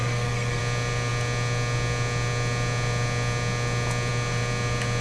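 Steady low electrical hum with a fainter, higher thin tone above it. Two faint light ticks come about three and a half and four and a half seconds in.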